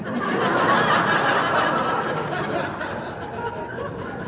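Studio audience laughing at a punchline. The laugh swells to its loudest about a second in, then slowly dies away.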